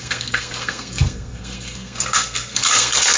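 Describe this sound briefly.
Dishes and a glass knocking and clicking on a table.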